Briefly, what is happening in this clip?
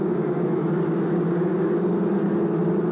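A pack of BriSCA F2 stock cars racing, several engines running hard together. Their overlapping pitches climb and drop as the cars accelerate and ease off around the oval.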